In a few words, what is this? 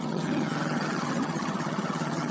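engine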